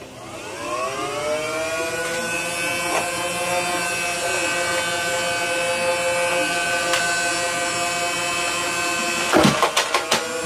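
Motorized Nerf Rival blaster's two flywheels spinning up after a click to a steady high whine. About nine and a half seconds in comes a quick run of sharp clacks as it fires, loaded with a single ball, while the flywheels keep whirring.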